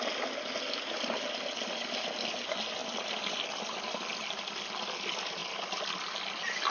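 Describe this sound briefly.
Water from a garden hose running into a plastic bucket to fill a chick waterer.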